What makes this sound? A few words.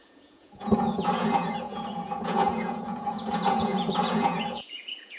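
birds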